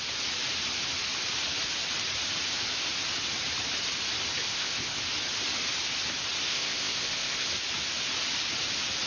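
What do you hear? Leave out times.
Rain falling steadily, an even, unbroken rush of rainfall with no thunder or distinct drops standing out.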